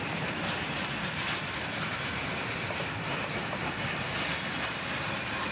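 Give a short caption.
Container freight train's loaded flat wagons rolling past close by at a steady speed: a continuous, loud rolling noise of steel wheels on the rails, with a faint steady high tone over it.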